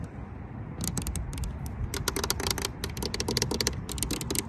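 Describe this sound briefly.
Mercedes-Benz car engine idling in a steady low rumble heard from the cabin.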